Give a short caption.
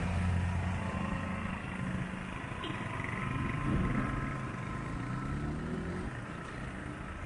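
Road traffic on wet asphalt: cars and motorcycles going by with engines running and tyres hissing on the wet road.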